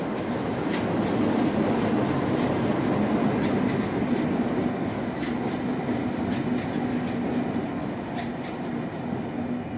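A short consist of diesel locomotives passing close by: a steady engine hum over the noise of running wheels, with sharp clicks from the wheels on the rails, loudest in the first half and dying away near the end as the last unit goes by.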